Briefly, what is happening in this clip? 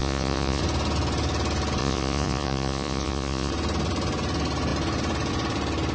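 Small engine of a motorized outrigger boat (bangka) running steadily under way, loud and unchanging.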